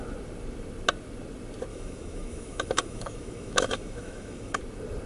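Panasonic F-56ML2 ceiling fan running on its low speed: a faint steady hum with scattered, irregular light ticks. The owner hears a lot of bearing noise from it at this speed.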